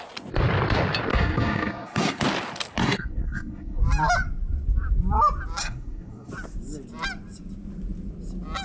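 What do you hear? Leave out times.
Canada geese honking, a flock calling in many short honks over low wind rumble.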